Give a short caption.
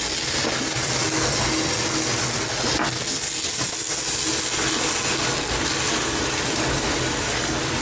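Frying sizzle from a hot non-stick pan of almond-crusted cod fillets and loose crust crumbs, swelling several times, with a spatula scraping and clicking against the pan now and then.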